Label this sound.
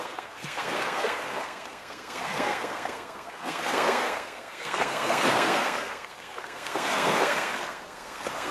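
water waves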